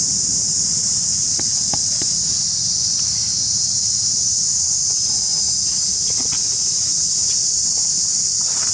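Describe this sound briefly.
Insects droning in a continuous shrill chorus, a high, even sound that never breaks.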